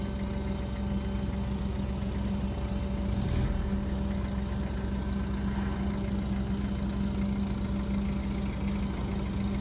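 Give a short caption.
Livestock truck's engine running steadily as the truck is moved up to the loading ramp, a constant low hum with no change in speed.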